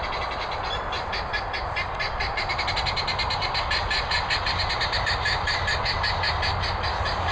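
An animal calling in a rapid, even series of short clicking chirps, about five a second, over a low steady rumble.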